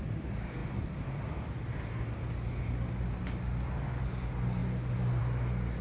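Steady low motor hum over outdoor street noise, with one sharp click about three seconds in.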